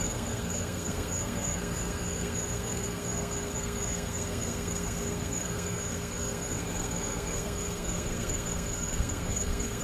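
An insect trilling steadily at one high, even pitch, over a low steady hum, with a few faint knocks near the end.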